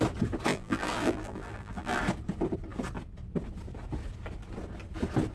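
Hands rummaging in a cardboard box, rustling packing paper and wrappings, with scattered light knocks and taps of items against the cardboard.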